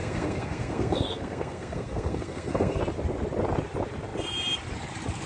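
Riding in an auto-rickshaw through city traffic: a steady rumble of engine and road noise with wind buffeting the microphone, and three short high beeps.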